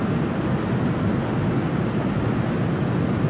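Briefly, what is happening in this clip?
Heavy rain coming down on a metal roof, heard from inside the garage as a steady, dense rush of noise with no letup.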